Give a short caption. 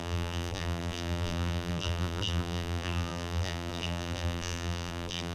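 Tennis rally on a hard court: a string of sharp, fairly faint pops from racket strings hitting the ball and the ball bouncing, with a few brief high squeaks, over a low background rumble.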